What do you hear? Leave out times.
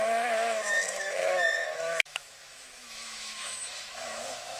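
Rally cars driving past one after another, three in turn. Each engine revs hard and drops through gear changes, its pitch rising and falling repeatedly.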